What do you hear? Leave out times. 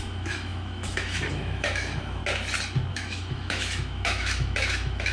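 Chopped guacamole ingredients being tipped and scraped from a bowl into a glass blender jar.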